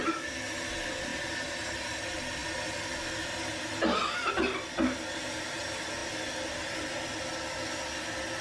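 A woman retching and gagging over a toilet, faked as being sick: one short heave just after the start, then three louder ones about three and a half to four and a half seconds in. A steady hum runs underneath.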